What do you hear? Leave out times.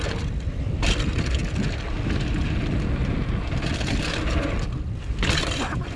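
Mountain bike rolling fast down a dirt trail, heard through an action camera: tyres crunching and the bike rattling over loose ground under a heavy wind rumble on the microphone.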